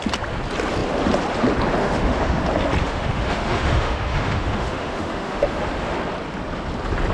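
Sea water lapping and splashing against the kayak and the cliff rocks, with a scatter of short, sharp splashes. Wind rumbles on the microphone throughout.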